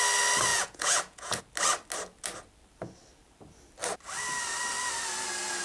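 Cordless drill-driver driving screws into MDF strips. One run of about a second, then a few short sharp sounds, then a longer run of about two seconds whose pitch sinks slightly as the screw draws in.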